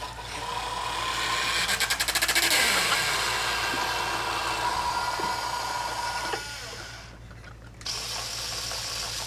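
Electric gear motors of a robotic ketchup-bottle dispenser whining as it tilts its bottle back upright, with a fast rattle about two seconds in. The whine stops about six seconds in, and a higher hissing whir starts near the end.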